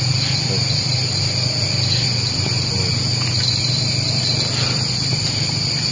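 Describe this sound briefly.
Steady night chorus of crickets and other insects in a rice field, a continuous high-pitched chirring that does not let up, with a few faint clicks.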